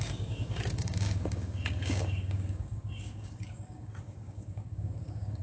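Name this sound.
background rumble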